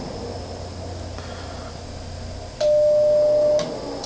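Icom IC-7300 transceiver's CW sidetone: a single steady beep about one second long near the end, with a click as it starts and stops, as the radio is keyed to transmit for an SWR reading on 6 meters. Faint low hum before it.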